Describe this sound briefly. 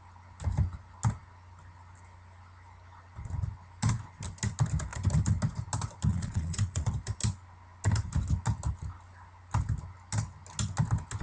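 Typing on a computer keyboard.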